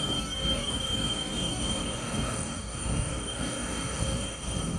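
Steady low rumble and wind buffeting the microphone while riding along on an amusement-park monorail ride, with a thin steady high-pitched tone above it.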